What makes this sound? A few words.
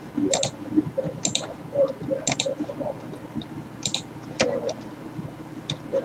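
computer clicks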